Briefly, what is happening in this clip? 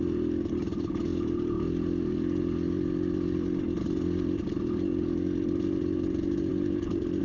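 Dirt bike engine running as the bike is ridden, its note shifting up and down with the throttle.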